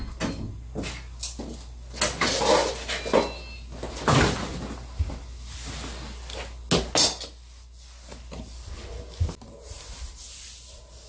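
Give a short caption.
Scattered knocks, clicks and rustles of someone moving about with a cardboard shoe box: footsteps, handling the box and setting things down, with a few sharper knocks like a door or cupboard.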